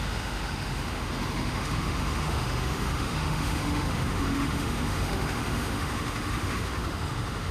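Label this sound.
bus engine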